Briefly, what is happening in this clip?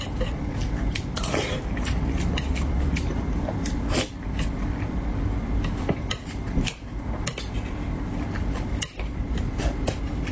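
Eating sounds: a metal spoon and chopsticks clicking and scraping against a dish of braised fish in sauce, with mouth sounds of eating in between. A steady low hum runs underneath.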